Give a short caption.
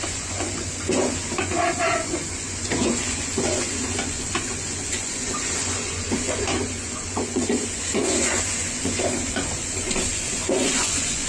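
Steel spoon scraping and knocking against a metal karahi as chicken pieces are stirred and browned in spiced oil, with steady sizzling of the frying underneath.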